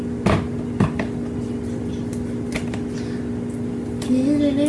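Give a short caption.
Cardboard box being handled and pried open: a few sharp clicks and snaps of cardboard flaps and tape.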